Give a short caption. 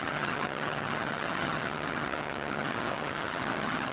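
Helicopter rotor beating in fast, even pulses over a loud, steady rush of engine noise.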